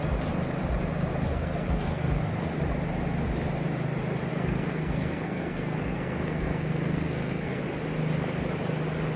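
Boat's outboard motor running steadily with a low hum, with wind rumbling on the microphone and rushing water.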